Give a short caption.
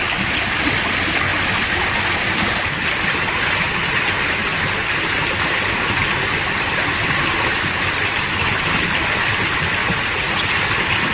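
Steady flow of a shallow creek running over rocks.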